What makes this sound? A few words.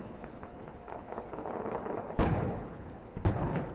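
fireworks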